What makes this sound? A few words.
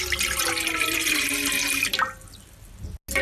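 water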